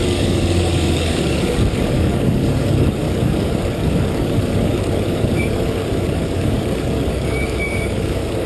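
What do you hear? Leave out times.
Wind rushing over the microphone and the steady drone of a following motor vehicle's engine at road speed.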